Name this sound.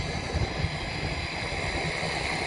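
RC helicopter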